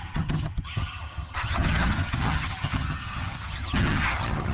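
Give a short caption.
Loud crashing and smashing impacts with sharp falling whooshes.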